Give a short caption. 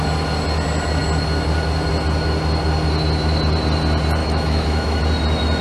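Trenhotel sleeper train heard from on board at a station: a steady low hum and a thin high whine.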